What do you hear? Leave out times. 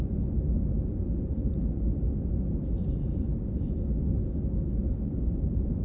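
Steady low rumble of an Airbus A319-112's CFM56 turbofan engines and rushing airflow, heard inside the passenger cabin at a window seat during the climb after takeoff.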